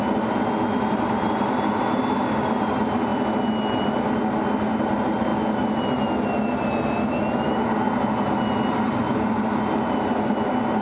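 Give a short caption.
Steady jet engine and airflow noise heard inside an F-16 fighter's cockpit, with a high whine that slowly wavers up and down in pitch.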